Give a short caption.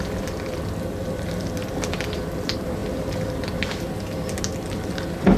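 A hand squeezing and kneading wet, clear slime full of Orbeez water beads in a glass bowl. It makes scattered sticky squelches and sharp wet pops.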